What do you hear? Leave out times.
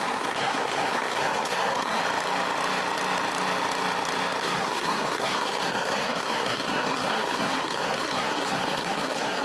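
Small gasoline engine of a two-stage snowblower running steadily at a constant speed.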